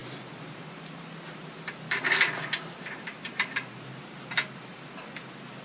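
Light metallic clicks and a short scraping rattle from a hand working over a bare Gen 3 Hemi engine block, densest about two seconds in, then a few single clicks up to near the end. A low steady hum underneath.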